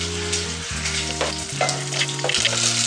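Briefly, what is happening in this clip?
Diced bacon sizzling and crackling in hot fat in a frying pan while being stirred to brown.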